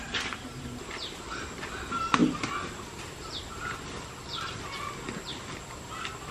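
Small birds chirping: short, high, falling chirps repeated about once a second. A single loud knock comes about two seconds in.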